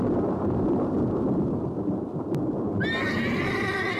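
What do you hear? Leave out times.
A long thunder rumble slowly fading.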